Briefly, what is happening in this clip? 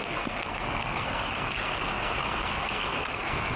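Heavy thunderstorm rain pouring down hard and steadily.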